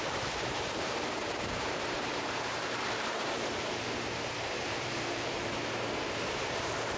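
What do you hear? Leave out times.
Ocean surf breaking and washing onto a sandy beach, a steady wash of noise, with wind buffeting the microphone.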